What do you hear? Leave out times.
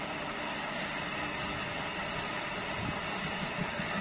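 ET22 electric freight locomotive passing at speed.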